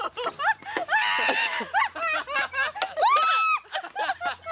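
People laughing and squealing in short wordless bursts, with one longer high squeal about three seconds in.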